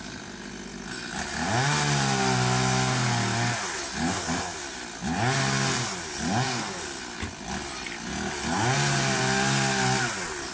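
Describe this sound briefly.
Chainsaw idling.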